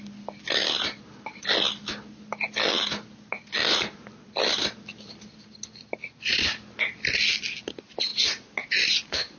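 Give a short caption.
Carving knife slicing shavings off a wooden spoon blank in short pull cuts towards the thumb, each stroke a brief dry crunching scrape.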